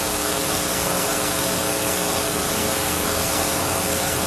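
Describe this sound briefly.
Steady electrical hum over a hiss, with several constant tones and no other events: the room tone of the recording during a silent pause.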